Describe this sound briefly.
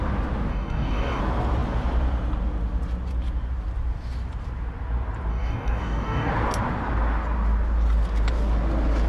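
Sharp metallic clicks and clinks of a VW Golf MK4 rear brake caliper and its new pads being handled and worked back into place.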